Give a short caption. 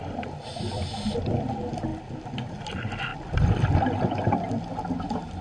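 Scuba diver breathing through a regulator underwater: a short hiss on each inhale.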